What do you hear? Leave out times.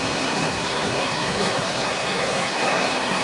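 Floodwater rushing in a muddy torrent, a steady even rush of water noise.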